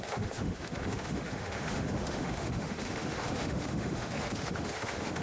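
Wind buffeting the camera microphone over the rumble and rattle of a mountain bike riding a rough dirt trail, with many small clicks and knocks throughout.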